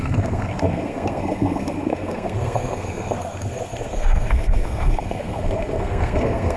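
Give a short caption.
Muffled underwater sound through a camera housing: the steady hiss and gurgle of scuba divers' exhaled bubbles from their regulators.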